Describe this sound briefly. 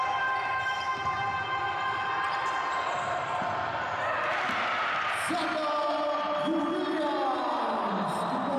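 Basketball being dribbled on a hardwood court in a large, echoing gym, with players and coaches calling out.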